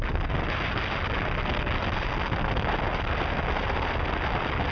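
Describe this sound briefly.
Wind buffeting the camera microphone over open bay water: a loud, steady rush with a low rumble underneath.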